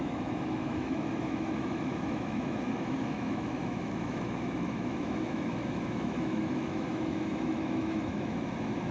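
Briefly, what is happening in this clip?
JCB 3DX backhoe loader's diesel engine running steadily under load while the backhoe arm digs, with a few steady tones sounding over the engine noise.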